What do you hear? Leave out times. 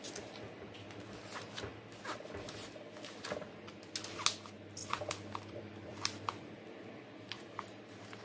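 Irregular clicks, crackles and rustles of hands pressing bark pieces and sphagnum moss into a clear plastic pot around an orchid, the plastic crinkling under the fingers.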